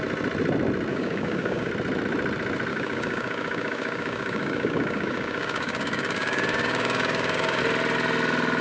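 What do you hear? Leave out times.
Kubota walking tractor's single-cylinder diesel engine running under load with a steady knocking beat, the loaded rice trailer bogged in mud.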